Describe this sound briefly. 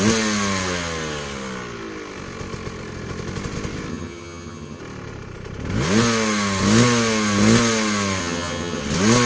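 Two-stroke dirt bike engine idling and being revved over and over, its pitch rising and falling with each throttle blip.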